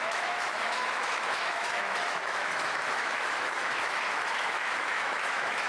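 Audience applauding steadily: dense, even clapping from a room full of seated people.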